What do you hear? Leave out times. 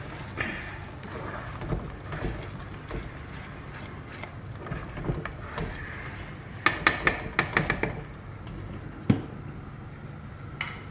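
Kitchen utensil sounds: a spatula stirring and knocking in a steel pot of curry on a gas stove.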